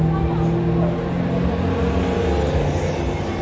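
Street traffic noise with a motor vehicle's engine running steadily, and people talking in the background.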